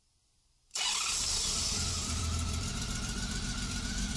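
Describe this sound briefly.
A single click.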